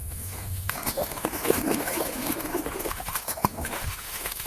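Water splashing and trickling as a plastic toy truck is dipped and swished in muddy water, with small irregular clicks and splashes that pick up about a second in.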